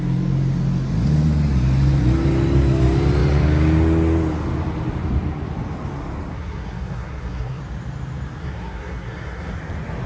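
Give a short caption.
A motor vehicle's engine running close by, its pitch rising as it accelerates.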